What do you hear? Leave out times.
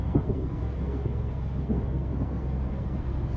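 Boat engine running steadily under way, with water rushing past the hull.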